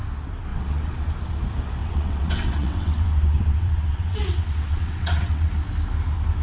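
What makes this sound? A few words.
dump truck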